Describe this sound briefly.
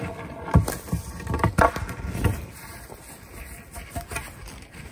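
Wooden poles and logs knocking and thudding against each other, with rustling on the forest floor between them.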